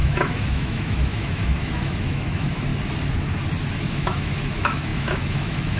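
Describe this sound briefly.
Metal bar spoon clinking and scraping against a jug and glass as frozen slush is spooned onto a layered cocktail.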